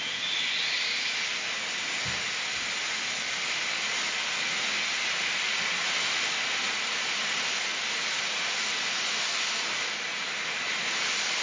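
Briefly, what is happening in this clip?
Steam hissing steadily from the Victorian Railways K-class steam locomotive K163.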